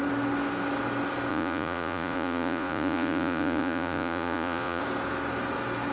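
Motors of a Minipa Smart Man robot arm trainer running: a steady hum and whine, with a low tone switching on and off in roughly one-second stretches. The held whine stops about three and a half seconds in.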